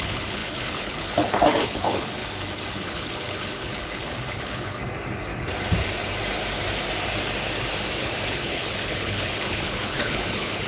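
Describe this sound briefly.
Diced chicken sizzling steadily in a stainless steel pot while a wooden spatula stirs the spices through it.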